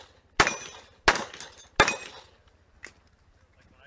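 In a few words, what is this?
carbine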